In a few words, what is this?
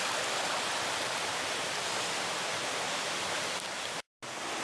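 river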